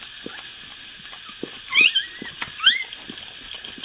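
Newborn puppy squeaking: two short, high, rising squeals, around the middle and about a second later, while its mother licks it with a run of soft, wet licking clicks.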